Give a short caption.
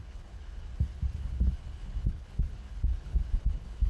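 Model rhombic-drive Stirling engine running: a rapid, uneven series of low thumps and light clicks from its moving parts.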